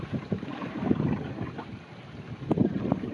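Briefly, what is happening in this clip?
Wind buffeting the microphone and small waves slapping a skiff's hull, with low, indistinct voices now and then.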